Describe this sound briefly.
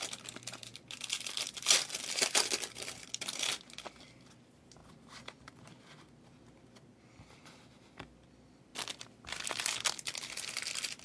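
Trading card pack wrappers being torn open and crinkled in quick succession as cards are pulled.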